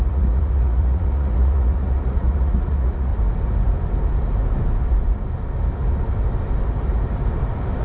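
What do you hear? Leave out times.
Steady low rumble of a car driving: road and engine noise, with no distinct events.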